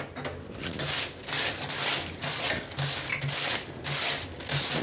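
A hand rubbing ghee over a crinkled plastic sheet, the plastic rustling with each stroke, about two strokes a second.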